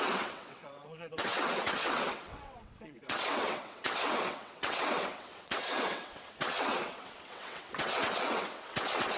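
Handgun fired in a rapid string during an IPSC stage: about ten sharp shots, some in quick pairs and some as singles, a fraction of a second to about two seconds apart, each followed by a short echo.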